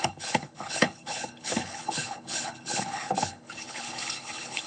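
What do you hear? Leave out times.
A scrubber rubbing over an unglazed clay pan lid in rapid back-and-forth strokes.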